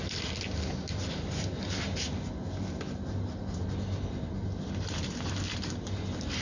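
Black Labrador retriever nosing at packaged goods on a shop shelf: faint scattered sniffs and light rustles, a few short ones about a second apart, over a low steady hum.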